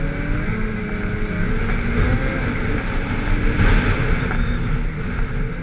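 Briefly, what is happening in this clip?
Ski-Doo MXZ 850 snowmobile's two-stroke engine under throttle, climbing a hill.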